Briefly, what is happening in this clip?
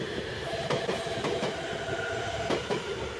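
JR Kyushu 811-series electric train approaching and running past, its wheels clattering sharply over rail joints and points, with a motor whine that falls in pitch.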